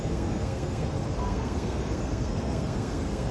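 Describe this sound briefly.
Steady cabin drone of a Cessna 208 Caravan's Pratt & Whitney PT6A turboprop engine and propeller in flight on approach to landing, a dense even noise strongest in the low end.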